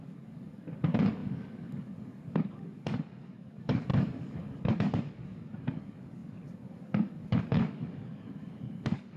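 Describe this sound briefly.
Aerial fireworks shells bursting in irregular succession: about twenty sharp bangs, some single and some in quick clusters of two or three, over a low continuous rumble.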